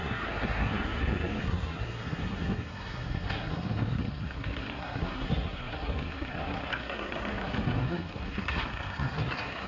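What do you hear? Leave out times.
Engine of a homemade 4x4 tractor running steadily while it drives and works its front loader into a soil heap.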